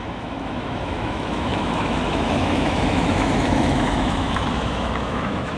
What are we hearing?
Soundscapes > Urban
Driving by cars recorded in an urban area.